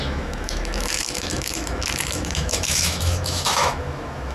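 Clear plastic wrapper around a compact mirror hairbrush crinkling in the hands in faint, irregular rustles that die away near the end.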